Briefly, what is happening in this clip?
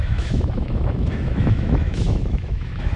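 Wind buffeting the microphone and water rushing along the hulls of an F27 trimaran under sail.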